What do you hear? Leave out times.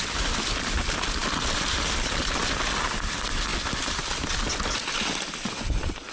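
Mountain bike rolling fast down a dirt trail covered in dry leaves: steady tyre noise over leaves and dirt.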